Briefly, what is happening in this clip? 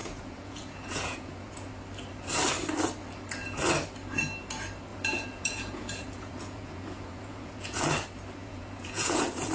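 Eating flat rice noodle soup with chopsticks.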